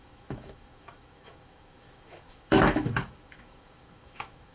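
A few light knocks and clicks from a flat iron being handled and clamped in hair, with one louder clatter about halfway through.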